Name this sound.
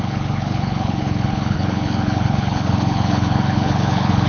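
lawn mower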